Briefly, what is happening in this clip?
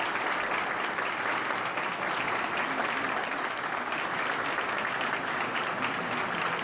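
A crowd of soldiers applauding, steady dense clapping that keeps up at an even level as the two presidents walk in.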